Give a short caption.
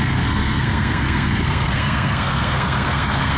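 Combine harvester, the Massey Ferguson 86, running steadily with a low, even engine drone.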